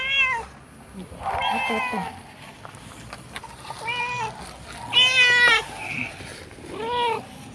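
Cat meows: five short meows that rise and fall in pitch, spaced about one to one and a half seconds apart, the fourth, a little past halfway, the loudest and longest.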